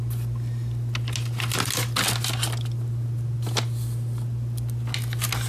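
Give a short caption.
Trading cards in plastic sleeves being handled, crinkling and rustling in three short bursts.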